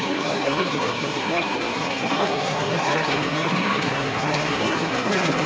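Metal-turning lathe running steadily, giving an even mechanical hum and whir from its motor and gearing.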